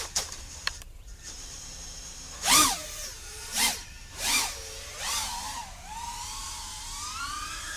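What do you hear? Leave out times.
Racing quadcopter's four brushless motors and DAL four-blade props whining in flight.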